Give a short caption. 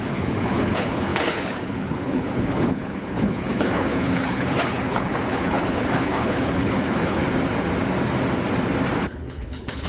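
Loud, steady whir of a walk-in cooler's refrigeration fans, with produce spilling out of cardboard boxes into plastic crates.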